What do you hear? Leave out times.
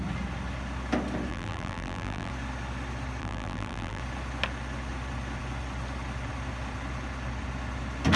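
Autocar Xpeditor front-loader garbage truck idling steadily.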